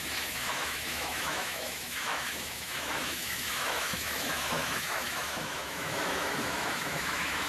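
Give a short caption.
High-pressure water jet from a pressure-washer wand hitting the metal cab of a concrete mixer truck: a steady spraying hiss that swells and eases as the spray sweeps across the panels.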